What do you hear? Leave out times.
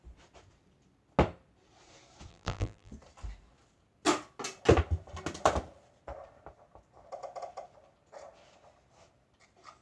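A string of sharp knocks and thumps from a mini basketball hoop and the hollow interior door it hangs on being struck.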